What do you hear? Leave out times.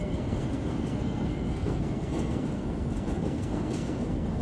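Keisei 3000-series electric train pulling into the station. A steady rumble runs with wheels clacking over the points and rail joints.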